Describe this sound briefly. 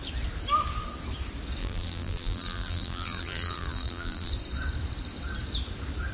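Rural outdoor ambience.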